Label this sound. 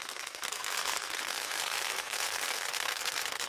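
firework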